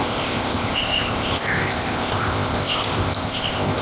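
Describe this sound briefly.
Birds chirping and singing.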